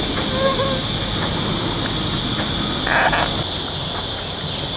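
Cicadas droning as a steady high hum, with a higher buzzing layer that cuts in and out every second or so. A short rustle comes about three seconds in.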